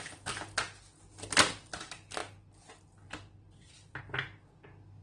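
Tarot cards being handled and laid down on a cloth-covered table: a quick run of short, crisp card snaps and flicks, the loudest about a second in, thinning out near the end.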